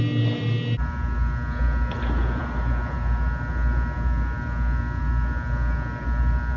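A steady droning hum made of several sustained tones over a deep low hum, the set of tones shifting once about a second in.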